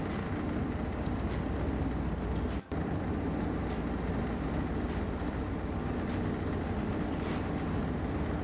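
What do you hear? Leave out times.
Voith Schneider tug's diesel engines running steadily under load while towing a large ship on a taut line.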